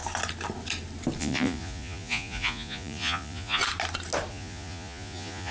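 Foil seal being peeled off a small plastic tub of chamois cream: faint scattered crinkles and clicks that stop about four and a half seconds in.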